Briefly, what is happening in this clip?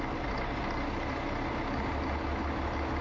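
Yanmar 6CZ six-cylinder turbocharged marine diesel running steadily on its test run after servicing of the head and fuel valves, with a thin steady turbocharger whine over the engine note.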